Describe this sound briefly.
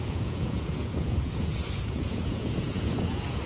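Sea surf washing and foaming over a rocky shore shelf, with wind rumbling on the microphone.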